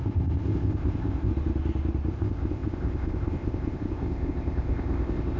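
Suzuki SV650 motorcycle's V-twin engine idling steadily, a fast, even pulsing of its exhaust with no revving.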